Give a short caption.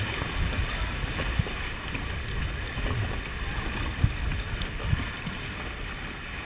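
Sea water sloshing and lapping around a sit-on-top kayak as it is paddled through a sea cave and a narrow rock channel. A steady low rumble runs under it, with a few small knocks.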